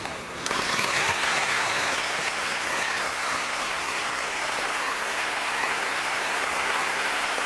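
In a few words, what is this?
audience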